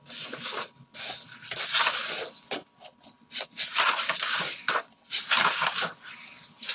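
Paper rustling and crinkling in irregular bursts as book pages are handled, with one sharp click about two seconds in.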